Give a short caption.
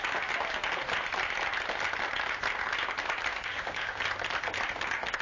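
Crowd applauding: many hands clapping together.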